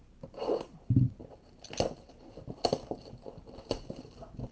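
Clear plastic shrink wrap being torn and peeled off a cardboard blaster box of baseball cards: irregular crinkling and crackling, with three louder sharp crackles about a second apart in the middle.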